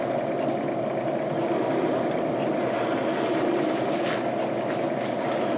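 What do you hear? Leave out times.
A steady, even background hum, with a few faint clicks of a fork on a plate and chewing as someone eats.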